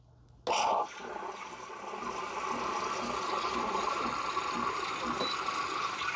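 Gourmia automatic espresso machine frothing milk and spurting it into a glass of espresso. A sudden burst about half a second in gives way to a steady hiss that cuts off near the end.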